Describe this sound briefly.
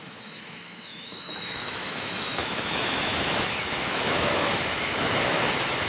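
Contra-angle dental handpiece drilling a pilot hole into a tooth root for the Benex extraction screw.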